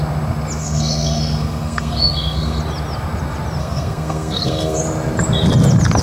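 A vintage chainsaw's two-stroke engine running at idle with a low, even putter. It grows fuller and louder near the end. Songbirds chirp repeatedly over it.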